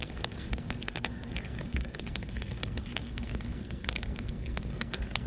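A group of cats crunching dry kibble: a dense, irregular crackle of many overlapping crunches, over a low rumble.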